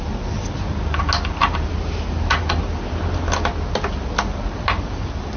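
Small steel parts of a BMW VANOS unit (washers, bearings, ring and spacer) clicking against each other and the housing as they are handled and fitted, about a dozen light, sharp clicks at uneven intervals over a faint low hum.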